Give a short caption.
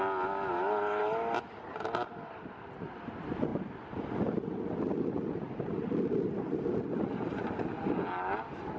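Stage 3+ tuned Volkswagen MK7 Golf R's turbocharged 2.0-litre four-cylinder on an autocross run, revving hard and lifting off over and over, its note repeatedly rising and falling.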